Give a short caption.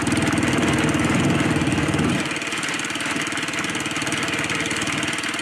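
Motorcycle engine running under way on a rough dirt road, steady and loud.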